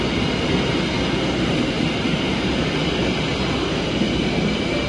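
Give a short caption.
KA Jakatingkir passenger train's coaches running through the station at speed: steady, even wheel-on-rail noise as the carriages pass close by.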